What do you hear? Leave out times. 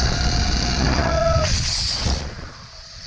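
Zip line trolley running down the steel cable: a steady whine over heavy wind rush on the body-worn camera's mic.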